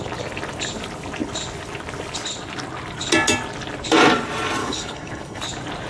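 Curry simmering in an aluminium kadai over a wood fire, a steady low bubbling. About three seconds in, a metal spoon clinks and scrapes against the pan twice.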